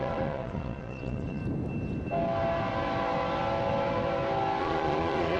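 Canadian National freight locomotive's multi-chime air horn blowing as the train approaches. It sounds faintly at first, then a strong, steady long blast from about two seconds in.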